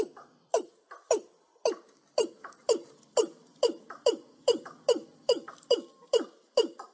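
Watercock calling: a long run of short notes, each dropping in pitch, about two a second and slowly quickening.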